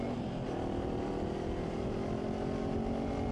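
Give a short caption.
Kawasaki Ninja 250's parallel-twin engine running at cruising speed, heard from the rider's seat with wind rushing over the microphone.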